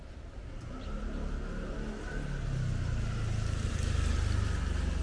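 A motor vehicle passing close by on a wet street: its engine and tyre hiss grow louder from about a second in and are loudest near the end.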